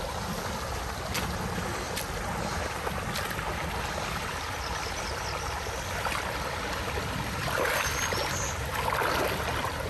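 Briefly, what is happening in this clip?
Mountain creek water rushing steadily.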